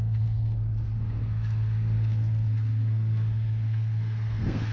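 Holden VY Commodore SS's high-mileage LS1 V8 idling steadily, heard through its twin-tip exhaust as one even low hum. At about 400,000 km it runs smoothly.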